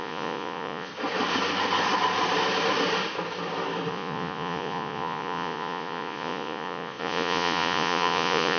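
A metal planer running, its table reciprocating under the tool while taking a light cut on cast iron. A steady machine hum, with a louder, harsher stretch lasting about two seconds that comes twice, about six seconds apart, as the table strokes.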